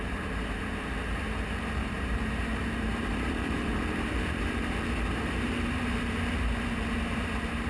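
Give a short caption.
ATV engine running at speed on a gravel road, with wind rumbling on the microphone.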